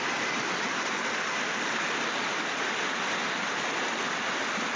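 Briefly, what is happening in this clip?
Creek water flowing steadily in an even rushing hiss.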